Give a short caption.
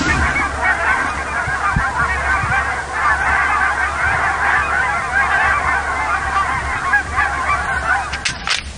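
A flock of geese calling.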